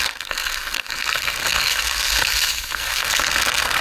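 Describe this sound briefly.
Waterfall spray pelting the camera like heavy rain, over the steady rush of the falling water, with crackling from drops striking the microphone. The sound cuts out for a moment a few times.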